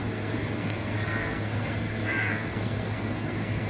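Steady low hum under faint background noise, with two brief faint higher sounds about a second and two and a half seconds in.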